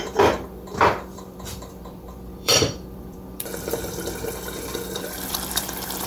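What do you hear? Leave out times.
Tomato and onion sauce simmering and bubbling in a saucepan as it is stirred with a wooden spoon, over a steady low hum.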